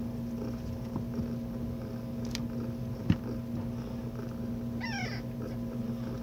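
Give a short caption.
Newborn kittens mewing in short, high squeaks that glide up and down.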